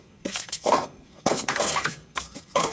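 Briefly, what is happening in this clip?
YJ plastic speed-stacking cups being stacked up and down on a table mat, clacking and sliding against each other in a quick, irregular series of about a dozen clatters.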